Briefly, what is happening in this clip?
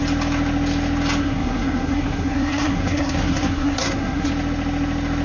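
Small compact tractor's engine running at a steady speed, holding the heavy sawmill head up on its front loader.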